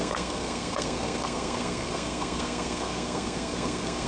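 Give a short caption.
Java macaque chewing pot roast: faint wet clicks and smacks of her mouth, scattered irregularly over a steady low hum.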